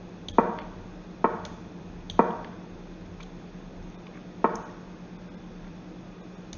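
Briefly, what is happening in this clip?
Online chess move sounds.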